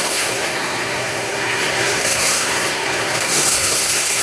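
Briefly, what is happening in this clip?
Dyson Ball Multifloor vacuum running through its wand nozzle, sucking up rice, candy and rhinestones from carpet: a steady motor hum under a continuous crackling rattle of grains and stones rushing up the hose, louder and quieter by turns as the nozzle moves through the piles.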